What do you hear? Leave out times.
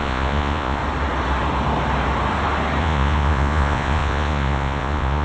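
Steady road traffic on a multi-lane avenue: cars passing with tyre and engine noise.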